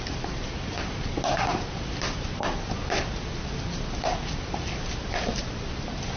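A fork mashing ripe bananas into a purée by hand: faint, irregular clicks and taps as the fork works through the fruit.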